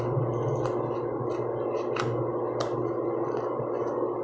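Fingers kneading and poking slime in a plastic tub, giving a few sharp clicking pops, over the steady hum of a ceiling air-conditioning vent.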